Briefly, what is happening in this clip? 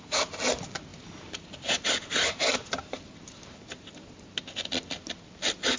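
Vegetable peeler shaving strips off a hard zucchini.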